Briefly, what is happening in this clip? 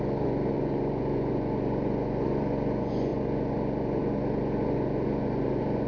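Briggs & Stratton Quantum single-cylinder engine on a Troy-Bilt push mower running steadily, left to run after repair so it purges any water from the fuel.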